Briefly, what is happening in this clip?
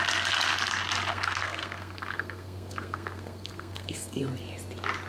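Plastic straw stirring a creamy coffee drink in a glass jar.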